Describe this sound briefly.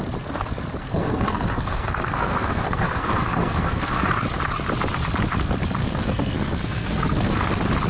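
Wind buffeting the microphone of a mountain bike in motion, mixed with the rumble and rattle of the bike's tyres and frame on an off-road trail.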